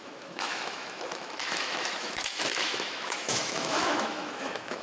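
Inline hockey play: a string of sharp clacks from sticks and the plastic puck, starting about half a second in and coming irregularly, over a steady rushing noise.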